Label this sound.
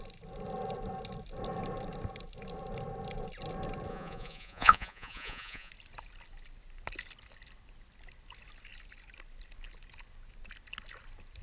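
water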